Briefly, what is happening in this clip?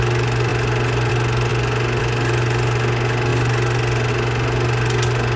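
Film projector running with a steady mechanical hum and whir.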